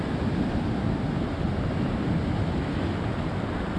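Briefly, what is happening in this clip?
Heavy surf breaking and washing up over a pebble beach, a steady rush of waves.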